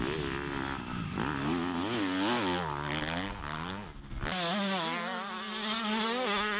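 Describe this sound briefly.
Dirt bike engines revving, the pitch climbing and falling again and again with the throttle, with a few sudden changes in sound.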